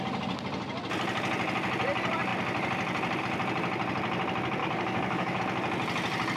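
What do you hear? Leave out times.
A boat's engine running steadily underway.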